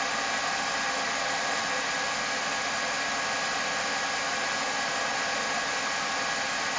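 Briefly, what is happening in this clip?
Steady whirring of a TRS-80 Model 4 computer and its floppy drives running while BASIC loads from disk.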